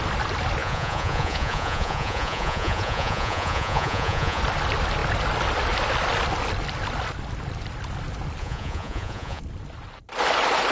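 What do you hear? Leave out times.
Steady rush of splashing water over a low rumble, from pool water features such as deck jets and spillways.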